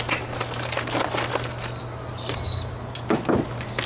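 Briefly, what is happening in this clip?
Clear plastic packaging crinkling and rustling in bursts as it is handled and pulled open around a new head gasket.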